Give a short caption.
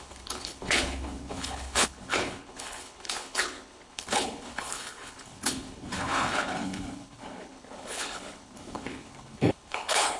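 Hands kneading, stretching and poking glossy slime.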